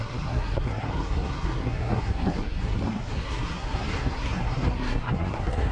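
Wind buffeting the microphone over the clattering and rattling of a Santa Cruz Bronson C mountain bike rolling fast down rough trail.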